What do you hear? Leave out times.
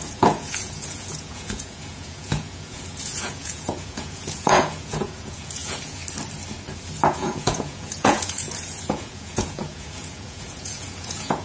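Hands kneading spring onion dough in a glass mixing bowl on a wooden cutting board: irregular taps and knocks of dough, fingers and bowl.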